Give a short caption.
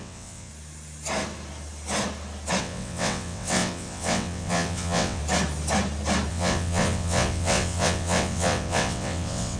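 Steam tank locomotive starting a train.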